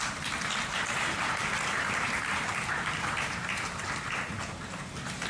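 Audience applauding, a steady patter of many hands clapping that eases off slightly near the end.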